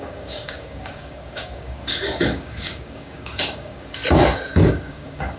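Tarot cards handled and shuffled by hand: soft scattered clicks and riffles of card stock, with two low knocks about half a second apart a little past the middle, as the deck meets the desk.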